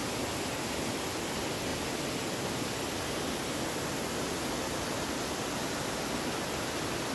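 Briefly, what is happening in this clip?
A waterfall rushing steadily, an even roar of falling water with no breaks.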